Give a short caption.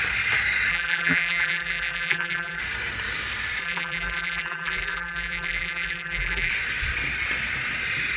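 Battery-powered Takara Tomy Plarail toy locomotive running round plastic track: a steady high whir of its small motor and gears, with light clicks from the wheels, swelling slightly at times.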